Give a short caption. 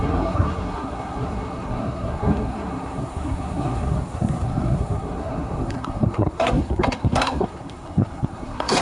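Wind buffeting the microphone of a camera on a moving electric scooter, a steady low rush with road rumble and no engine note.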